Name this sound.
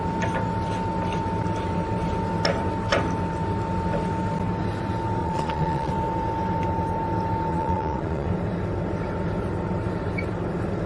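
tractor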